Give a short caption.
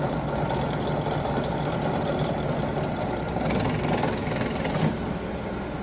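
Benchtop drill press motor running steadily while a twist bit drills holes through a wooden board.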